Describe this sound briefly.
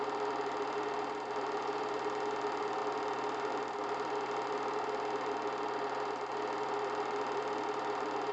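8mm film projector running, a steady mechanical whir and clatter with a constant hum.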